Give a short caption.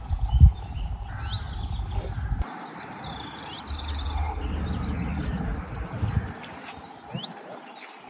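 Small birds chirping and singing.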